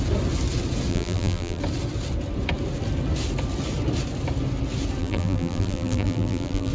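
Road noise heard inside a car cabin on a wet freeway in heavy rain: a steady low rumble of tyres on wet pavement, with scattered faint ticks. A faint steady hum joins about five seconds in.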